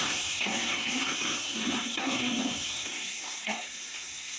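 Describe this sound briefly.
Sliced onions and ginger paste frying in a large aluminium pot, with a steady sizzle.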